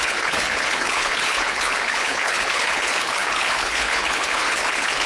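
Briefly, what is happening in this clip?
Concert-hall audience applauding: dense, steady clapping that holds without a break.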